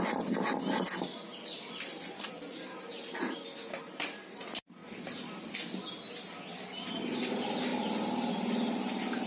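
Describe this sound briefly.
Stone roller (nora) grinding ginger and green chillies on a grinding slab (sil).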